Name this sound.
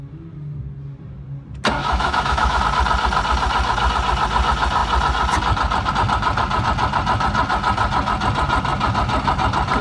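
car starter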